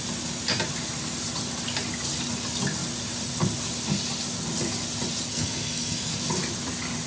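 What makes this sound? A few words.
kitchen faucet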